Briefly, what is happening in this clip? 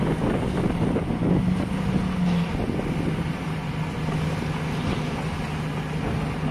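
Tipper truck's diesel engine running at raised revs to drive the hydraulic hoist as the body tips up and the soil load is dumped. A steady engine note, which lifts briefly a few times.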